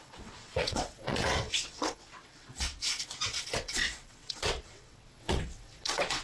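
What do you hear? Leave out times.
Large mass of bread dough being kneaded and folded by gloved hands on a wooden table.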